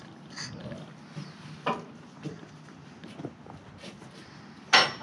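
Scattered light ticks and taps over a faint hiss, with two sharper knocks close together about four and a half seconds in.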